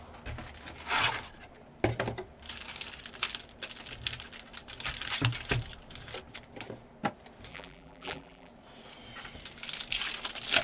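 Trading-card pack wrapper crinkled and torn open by hand, along with cardboard hobby-box and card handling, in irregular rustling bursts, the loudest cluster near the end.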